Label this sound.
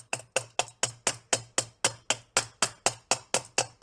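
hammer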